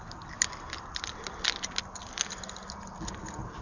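Fishing tackle being handled: faint, irregular small clicks and light scrapes over a low steady hum.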